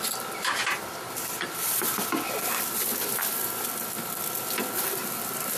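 A charcoal grill's metal lid being raised, with scattered light clicks and knocks of metal handling and a faint steady high tone.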